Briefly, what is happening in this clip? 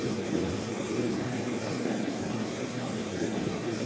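Richpeace computerized heating-wire sewing machine running, its sewing head stitching as the gantry moves across the sheet: a steady mechanical whir with a constant hum.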